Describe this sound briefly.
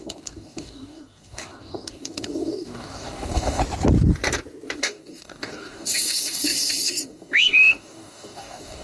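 Domestic pigeons cooing around the loft, with scattered wing claps and clicks.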